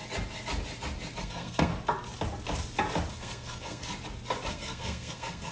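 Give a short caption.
Wooden spatula scraping the inside of a stainless steel sauté pan in repeated rasping strokes, cleaning out stuck-on bits from fried chicken.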